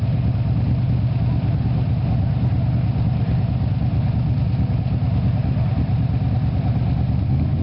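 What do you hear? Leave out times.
Shelby Cobra 427 replica's V8 engine idling with a loud, steady low rumble from its exhaust.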